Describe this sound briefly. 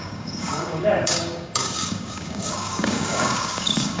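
Épée fencing at close quarters: irregular sharp clicks of steel blades meeting and thumps of shoes stepping and stamping on a sports-hall floor.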